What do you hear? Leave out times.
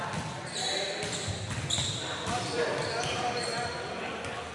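Volleyballs being struck and passed during a warm-up drill: repeated irregular slaps of hands and forearms on the ball, echoing in a large gym hall, with players talking and calling out throughout.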